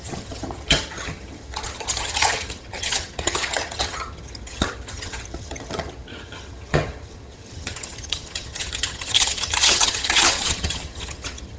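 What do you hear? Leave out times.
Foil wrappers of Panini Chronicles Baseball trading-card packs being torn open and crinkled by hand.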